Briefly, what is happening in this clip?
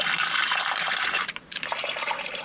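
Aviation fuel streaming from a drain under a Piper Super Cub's engine cowling into a hand-held plastic bag, a steady trickling pour. A little plastic crinkling comes first.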